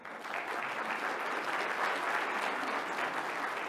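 An audience applauding steadily, building up within the first half second.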